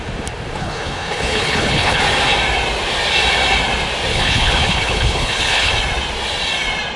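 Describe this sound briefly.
Finnish VR InterCity train, an electric locomotive hauling double-deck coaches, passing at speed.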